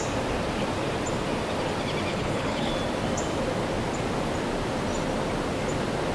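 Steady outdoor background hiss with faint, short, high-pitched chirps of small birds several times over.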